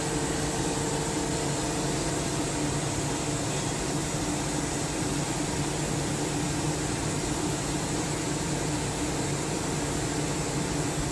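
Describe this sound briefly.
SCR50M rotary screw air compressor running steadily.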